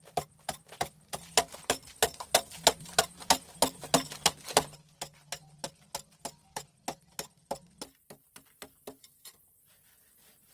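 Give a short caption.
A hand hoe scraping and chopping into a packed-earth wall: several spells of gritty scraping.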